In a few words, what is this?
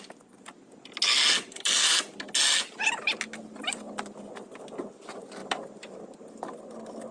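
power drill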